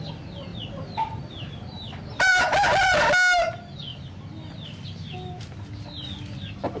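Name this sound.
rooster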